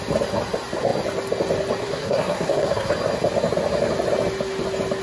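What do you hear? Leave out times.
Car engine idling with a steady, dense rattle, the cooling system open with a coolant funnel on the reservoir.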